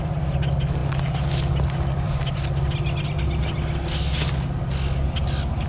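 Low, steady engine rumble with a fast pulsing to it, with faint scattered ticks and clicks over the top.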